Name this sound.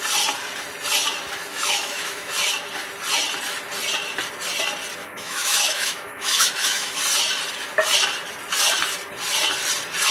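spatula stirring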